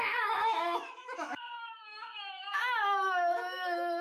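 Long, drawn-out wailing sea lion calls that sound like crying. A high wail falls in pitch and breaks off with a click; after a short gliding call, a louder, lower call is held steadily for a few seconds.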